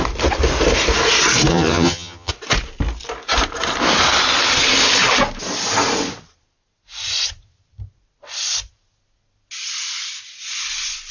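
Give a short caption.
Cardboard packaging being handled and opened with gloved hands: a shipping box and a tablet's retail box.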